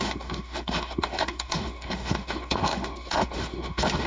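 Metal mounting bracket being pressed down over a screen-and-keypad module in a plastic pump-drive cover: a run of light clicks and taps, with one sharper, louder click near the end as it snaps into place.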